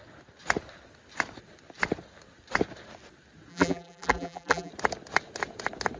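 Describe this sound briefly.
Ferro rod fire starter struck repeatedly with its scraper, each stroke a short sharp scrape throwing sparks onto hemp twine tinder that has not yet caught.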